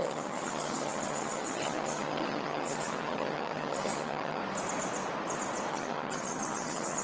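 Steady outdoor background hiss with a thin, high chirping that comes and goes in short runs.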